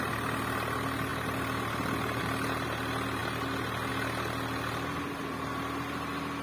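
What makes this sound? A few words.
engine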